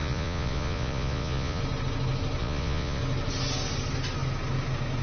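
Fire truck's diesel engine running steadily at idle. A short, sharp hiss comes about three and a half seconds in, with a fainter one just after.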